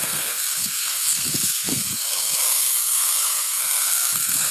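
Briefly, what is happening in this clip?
Water spraying from a garden hose nozzle in a steady hiss, the jet splashing onto soil, mulch and plants.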